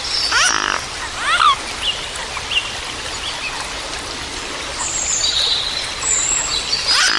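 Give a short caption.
Pond-side wildlife sounds: small birds chirping and twittering throughout.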